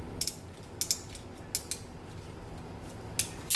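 Ratchet-type ring-sleeve crimping tool clicking as its handles are squeezed shut, crimping a small copper ring sleeve over two 1.6 mm wires at the ○ die mark. About nine sharp clicks come unevenly, several in close pairs, with a broader click about three and a half seconds in.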